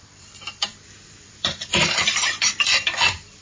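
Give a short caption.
Metal water pump plate and gasket being handled and set down over the driveshaft onto an outboard lower unit's gear housing: light metallic clinks and taps.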